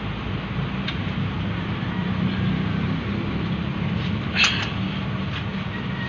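An engine running steadily with a low, even hum, and a few sharp metallic clicks over it, the loudest about four seconds in.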